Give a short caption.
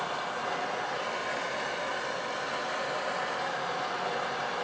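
Propane hand torch burning with a steady hiss, its flame heating a copper pipe coupling to soldering temperature for sweating the joint.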